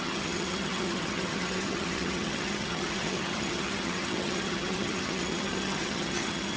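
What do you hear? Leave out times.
Cone calorimeter's exhaust blower running steadily.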